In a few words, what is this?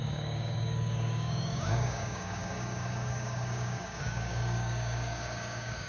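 drill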